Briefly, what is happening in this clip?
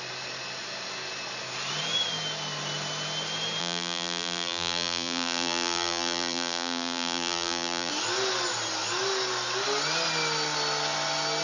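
Electric motor driving a 3D-printed ABS clutch with a plywood friction plate, running under load with a wavering pitch.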